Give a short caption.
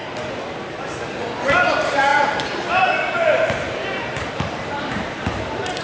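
Basketball bouncing on a hardwood gym floor, with unclear voices of players and spectators echoing through the hall.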